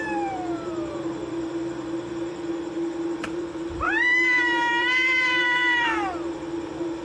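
Two cats yowling at each other in a territorial standoff. A rising-then-falling yowl comes at the start, a louder, long held yowl from about three and a half to six seconds in, and another begins at the very end.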